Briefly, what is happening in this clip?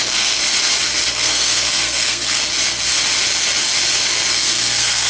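Gasless flux-core wire-feed arc welding on 3–4 mm scrap steel at about 18.7 volts.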